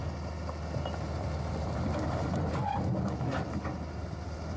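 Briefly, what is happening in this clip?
Hitachi hydraulic excavator's diesel engine running steadily under load, with repeated knocks and clatter of large stones as the bucket pushes and rakes loose rock.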